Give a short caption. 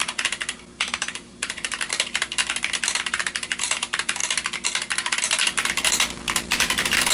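Fast typing on a custom 60% mechanical keyboard with Zealios V2 tactile switches in an aluminium Tofu case.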